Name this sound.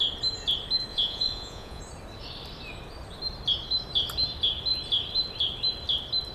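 songbird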